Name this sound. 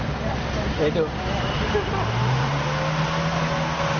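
car engine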